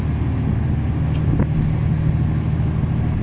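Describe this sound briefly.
City bus engine and drivetrain heard from inside the passenger cabin, a steady low hum whose pitch drops and later rises again with speed. A few short rattles or knocks from the bus body.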